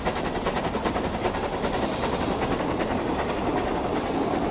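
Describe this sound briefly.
Narrow-gauge steam locomotive and its coaches running past.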